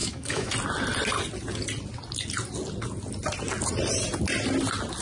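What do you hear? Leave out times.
Eating sounds of people biting and chewing fried noodles and raw cabbage leaves: irregular wet chews and crisp crunches, with short sharp clicks scattered through.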